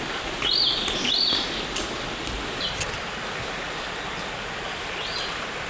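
A bird's short, high chirping calls: two in quick succession about half a second in, then single calls around two and a half and five seconds in, over a steady outdoor hiss.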